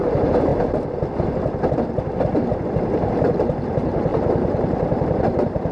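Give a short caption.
A railroad speeder (track motorcar) running along the rails.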